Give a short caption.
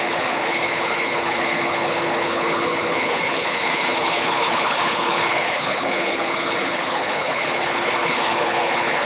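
Bissell upright carpet cleaner running as it is pushed across a carpet: a steady motor whine over a constant suction hiss as it draws up dirt and dog hair.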